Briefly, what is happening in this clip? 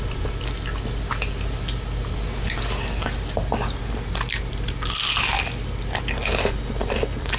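Close-miked eating sounds: chewing with scattered wet mouth clicks.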